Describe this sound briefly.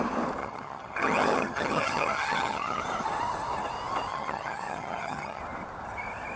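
Brushless electric motor of an FS Racing 1/10 scale monster truck whining as the truck is driven, its pitch rising and falling with the throttle.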